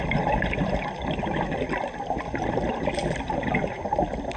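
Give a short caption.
Scuba diver breathing through a regulator underwater: a brief hiss of inhalation.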